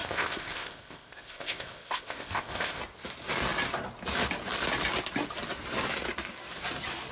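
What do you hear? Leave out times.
Rustling of a woven plastic sack being pulled off old metal standing fans, with scattered knocks as the fans are handled.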